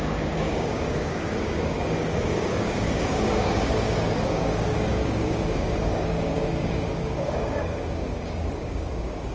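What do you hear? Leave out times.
Steady low rumble of a moving vehicle, with a few faint steady tones in it.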